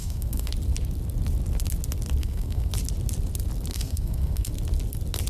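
Wood fire burning in a fireplace: irregular sharp crackles and pops from the logs over a steady low rumble of the flames.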